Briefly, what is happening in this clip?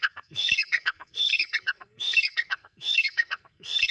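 Grey francolin calling.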